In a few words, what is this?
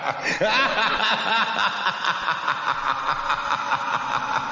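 laughter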